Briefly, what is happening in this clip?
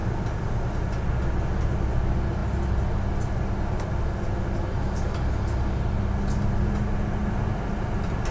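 Interior ride noise of a city bus driving along.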